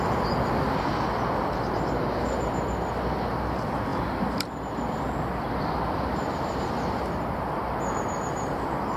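Steady outdoor background noise with short, high chirps of small birds now and then, and one sharp click a little after four seconds in.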